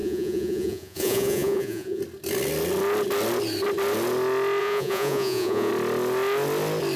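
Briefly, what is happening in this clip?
Toyota 1JZ-GTE VVT-i turbocharged straight-six running on its first start after fresh ECU wiring.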